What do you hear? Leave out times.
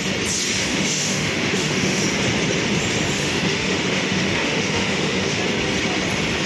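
Long freight train of open-top steel wagons passing at speed.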